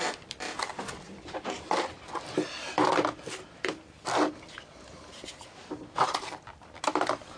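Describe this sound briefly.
Handling noise: a plastic blister pack crinkling and a small cordless screwdriver being picked up and set down on a hard perforated tabletop. There are about ten short knocks and rustles, spaced out and irregular.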